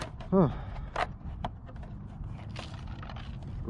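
Scattered sharp knocks and scrapes, about half a dozen spread over the few seconds.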